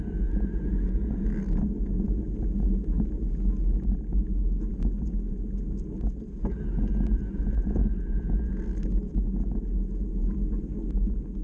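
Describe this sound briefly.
Electric mountain bike riding along a dirt trail: a steady low rumble of tyre and wind noise on the bike-mounted camera's microphone, with small rattles from bumps and a faint whine that comes and goes.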